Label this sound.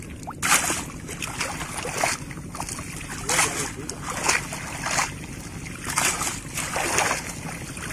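water splash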